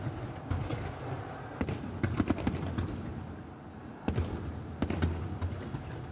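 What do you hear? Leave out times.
Aerial fireworks bursting.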